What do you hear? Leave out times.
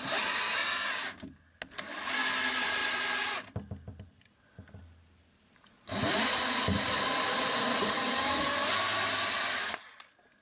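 Power drill boring out the pressure-switch port on a furnace's inducer housing with a 5/32 bit, enlarging it as a temporary fix for a code 31 pressure-switch fault.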